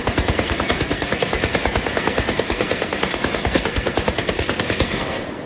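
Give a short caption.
A .222-calibre Saiga-style AK-pattern rifle firing on full auto.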